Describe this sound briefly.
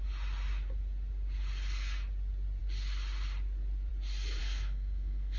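Gentle puffs of breath blown through a flattened paper straw onto wet pouring paint, spreading the paint cells into blooms.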